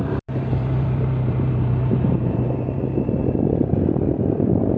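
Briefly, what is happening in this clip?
ATV (four-wheeler) engine running at a steady speed while riding, a constant low drone.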